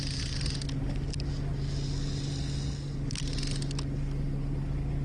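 Fishing boat's engine running with a steady low hum. A hiss comes in at the start and again about one and a half seconds in, with a few sharp clicks.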